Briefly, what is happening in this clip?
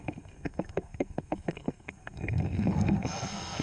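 Diver breathing underwater through a regulator: a short hiss on each inhale.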